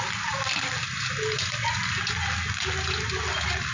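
Omelette frying in oil in a pan: faint sizzling with many small scattered pops and crackles.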